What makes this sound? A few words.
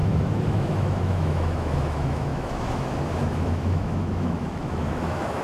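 boat engine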